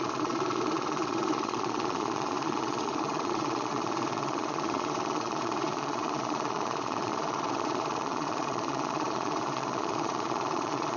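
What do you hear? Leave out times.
Home-movie film projector running: a steady mechanical whir from its motor and film transport.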